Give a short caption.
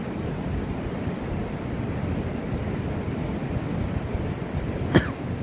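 Steady rush of a mountain river's rapids running over boulders.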